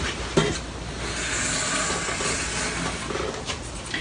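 A hand wiping across the surface of a clay slab: a soft, steady hiss lasting about two seconds, after a light click just over half a second in.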